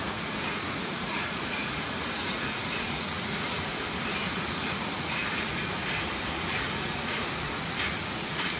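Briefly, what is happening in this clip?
Gas burner flames on a glass beaker making machine hissing steadily as they heat the turning glass tubes.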